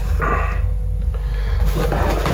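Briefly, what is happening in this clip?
Cardboard figure boxes being handled: faint rustles and light taps, with a steady low room hum underneath.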